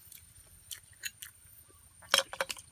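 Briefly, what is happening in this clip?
Cola poured from a glass bottle into a glass jar of ice. The pouring tone rises steadily as the jar fills.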